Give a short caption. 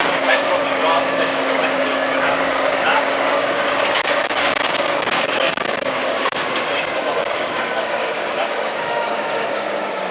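Bus interior: the diesel engine's note falls as the bus slows.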